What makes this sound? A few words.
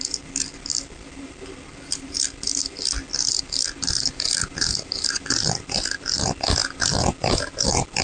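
comb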